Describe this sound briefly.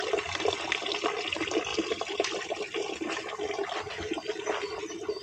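Water running steadily from a small spring, starting suddenly and growing gradually fainter.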